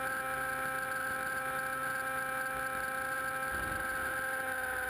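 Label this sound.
RC aircraft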